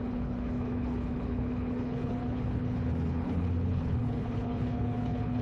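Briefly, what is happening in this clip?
Engine roar of an Alexander ALX400 double-decker bus heard inside the lower deck from the back seats, near the engine. A steady droning tone runs throughout over the low rumble, and the engine note shifts a few times as the bus drives on.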